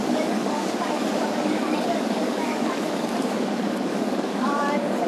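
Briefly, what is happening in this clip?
A steady, loud noise with faint, indistinct speaking voices in it.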